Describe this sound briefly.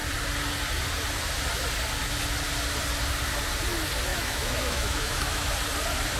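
Ornamental fountain jets spraying and falling into a pool.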